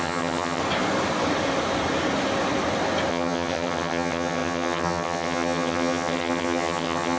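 Index MS42C CNC multi-spindle lathe running: a steady whir of the turning spindles with coolant spraying against the guard window, and a few faint clicks.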